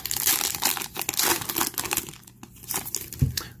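Foil wrapper of a baseball card pack crinkling and tearing as it is opened, in a run of irregular crackles.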